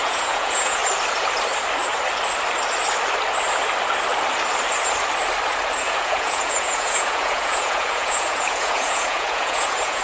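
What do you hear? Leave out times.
Steady outdoor background hum with high, thin chirps repeating throughout.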